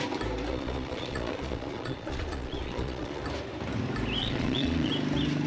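Ducklings peeping, a quick run of short, high, rising chirps beginning past the middle, over a steady background beat.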